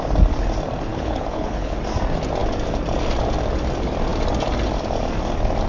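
Bicycle rolling over brick paving, giving a steady rumble, with a single low bump about half a second in.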